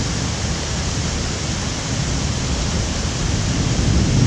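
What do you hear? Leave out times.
Steady hiss of typhoon rain.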